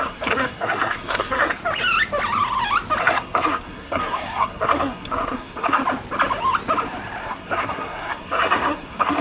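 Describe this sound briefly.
Abyssinian guinea pig vocalising while her head is stroked, in a constant run of short, quick calls.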